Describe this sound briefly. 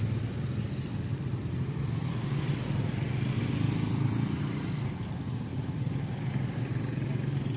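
Small motorcycle engines of tricycles running in street traffic, a steady hum that swells louder a couple of times as they pass.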